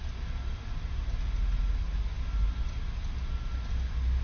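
Steady low rumble with a faint hiss: the background noise of the recording, with no clicks or other events standing out.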